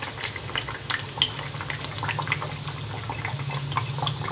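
Semolina biscuits deep-frying in oil on a low flame, the oil sizzling with a steady scatter of small crackles.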